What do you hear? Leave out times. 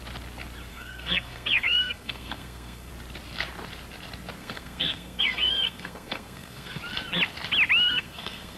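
Birds calling outdoors.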